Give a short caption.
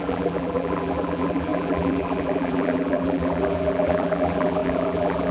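Electric passenger train pulling out of the station: a traction-motor whine climbs steadily in pitch as it speeds up over the rumble of the wheels.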